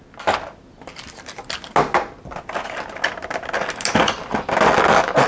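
Clear plastic blister tray being lifted out of a cardboard box and handled, crackling and clicking in irregular bursts, busiest in the second half.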